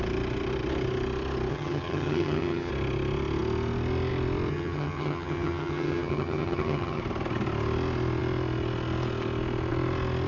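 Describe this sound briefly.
Small trail motorcycle's engine running at low, fairly steady revs as it is ridden slowly over wet sand.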